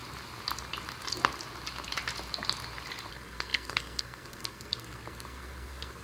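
Breadcrumb-coated potato croquettes deep-frying in a saucepan of hot oil: a steady sizzle with frequent crackling pops.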